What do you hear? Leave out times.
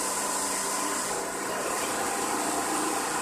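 Steady mechanical running noise of Richpeace automatic template sewing machines, a continuous hum with a few held tones under a high hiss.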